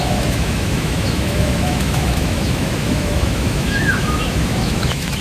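Outdoor ambience: a steady low rumble with faint, brief bird chirps scattered through it, and a short cluster of sharp clicks near the end.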